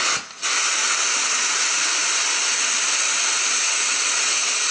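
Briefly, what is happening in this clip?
Air being blown through the trachea into a dead deer's lungs to inflate them, hissing.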